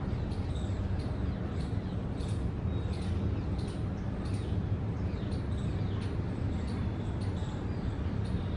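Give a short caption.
Birds calling around a feeding spot.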